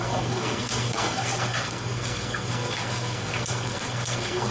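Scattered light clicks and clinks of kitchenware, two close together about half a second in and two more near the end, over a steady low hum.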